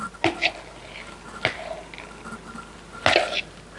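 Spoon knocking and scraping against the rim of a mixing bowl as whipped cream is scraped out into another bowl: four short, sharp clicks a second or so apart.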